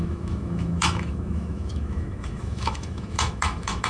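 Toy remote-control car being driven, its plastic body and wheels clicking and knocking over a low steady hum: one sharp click about a second in, then a quick run of five near the end.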